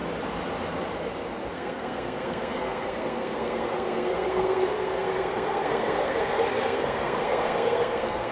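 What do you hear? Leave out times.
JR East E231 and E233 series electric trains coupled together, pulling out and gathering speed.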